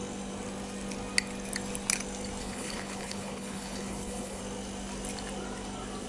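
Siamese cat licking and chewing soft food from a spoon: a few faint wet clicks and smacks about one to two seconds in, over a steady low hum.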